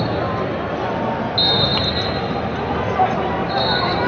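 Referee whistles blowing short, shrill blasts in a large hall, one about one and a half seconds in and another near the end, over the steady hubbub of a crowd.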